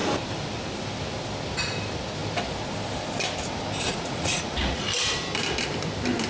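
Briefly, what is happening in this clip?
Irregular metal clanks and clinks from a tabletop charcoal barbecue grill being set up: the charcoal holder going into the grill pit and a wire grill grate being laid over the coals.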